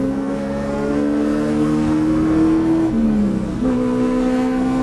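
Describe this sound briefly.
Track car engine heard from inside the cabin, accelerating hard with its pitch climbing.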